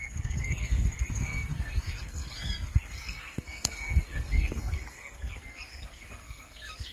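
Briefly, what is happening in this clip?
Several small birds chirping and twittering.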